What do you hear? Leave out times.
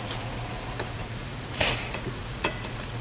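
A few small clicks and taps as fingers smooth and stretch a wet rice paper wrapper on a plate.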